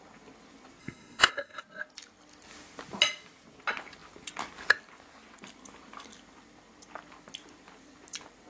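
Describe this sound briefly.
Metal spoons and forks clinking and scraping on ceramic plates as two people eat, with scattered sharp clinks, a few of them ringing briefly.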